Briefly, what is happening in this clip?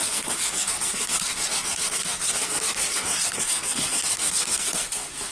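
Bamboo fire saw: a split bamboo edge rubbed hard and fast back and forth across another piece of bamboo, making friction heat for an ember.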